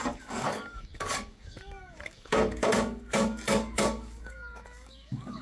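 Five sharp knocks in quick succession, about three a second, a little before halfway through, with short thin gliding calls before and after them.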